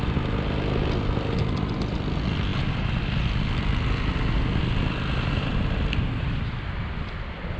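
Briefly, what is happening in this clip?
Tandem paramotor's engine and propeller running steadily in flight, a continuous low drone.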